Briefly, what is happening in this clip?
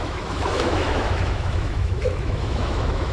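Wind rumbling on the microphone over a steady wash of water along the shore.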